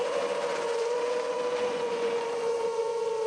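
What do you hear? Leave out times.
Brushless motors and propellers of a 5-inch FPV quadcopter (2204, 2300 kV motors) whining steadily, heard from the camera mounted on the drone.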